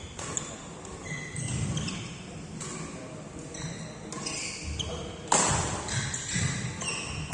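Badminton doubles rally: rackets strike the shuttlecock with sharp cracks every second or so, the loudest about five and a half seconds in. Between the hits, shoes squeak briefly on the court floor.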